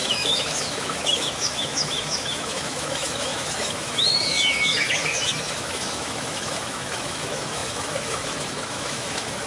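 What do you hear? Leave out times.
Birds chirping in short, high, sweeping calls, in scattered clusters, over a steady rush of flowing water.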